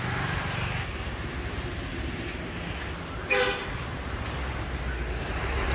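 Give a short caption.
Steady rumble of road traffic.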